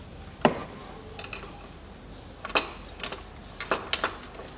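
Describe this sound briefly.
Irregular metallic clinks and knocks in small clusters, some with a short ring, as a steel idler-bearing bracket and its bolts are handled and set in place on an engine by hand.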